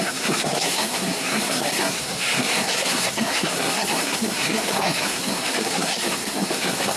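Footsteps of someone walking along a concrete footpath, with light rustling and a few sharper clicks at irregular moments.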